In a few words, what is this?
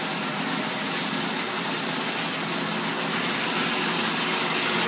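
bicycle engine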